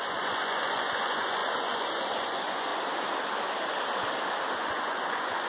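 Creek water rushing steadily over rocks and small rapids, an even, unbroken rush.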